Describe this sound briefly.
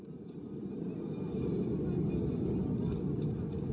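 A muffled, low rumble of outdoor background noise, with nothing clear or high-pitched in it.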